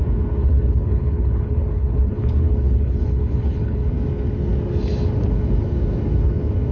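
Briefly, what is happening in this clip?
Boeing 737 MAX 8 cabin during taxi: its CFM LEAP-1B engines run at low thrust with a steady hum and a held tone, over a deep rumble.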